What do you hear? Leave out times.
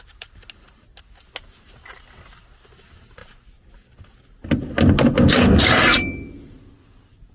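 Intermittent handling noise of hands and tools working on a furnace's plastic condensate drain pipes: scattered clicks, rubs and knocks.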